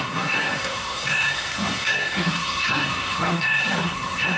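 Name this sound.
steam locomotive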